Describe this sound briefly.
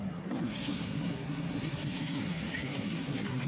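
Kitchen tap water running into a stainless steel sink as a drinking glass is rinsed under it.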